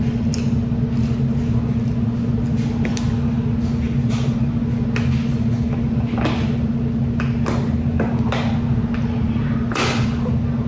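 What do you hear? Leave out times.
Thin plastic water bottle crackling as it is squeezed and tipped up to drink: a scatter of sharp clicks.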